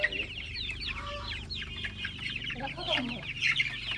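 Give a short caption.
Local black chickens clucking and squawking in a rapid stream of short, high, falling calls as they are lifted out of a plastic crate into a wire cage.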